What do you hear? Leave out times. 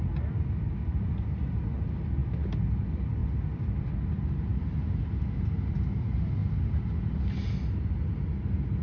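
Steady low rumble of airport and aircraft machinery heard from behind a window, unchanging throughout.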